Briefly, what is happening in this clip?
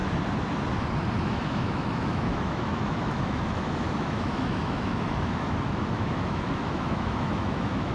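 Steady rush of a fast-flowing river with rapids.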